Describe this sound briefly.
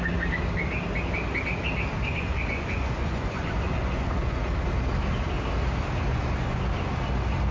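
Small birds chirping in quick repeated series over a low steady hum.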